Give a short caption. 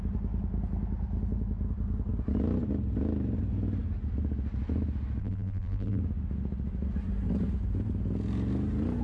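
ATV engines running, revving up and down, with a steady low rumble.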